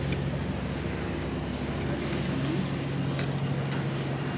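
A steady, low engine drone that holds an even hum throughout, with a few faint ticks over it.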